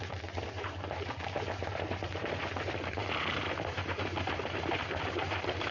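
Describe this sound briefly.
Hoofbeats of several horses galloping on a dirt trail, a rapid clatter of strikes growing louder as the riders come up and pull in, over the steady low hum of an old film soundtrack.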